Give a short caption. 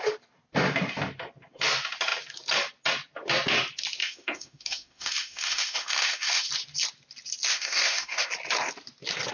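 Tearing and crinkling of card packaging being opened by hand.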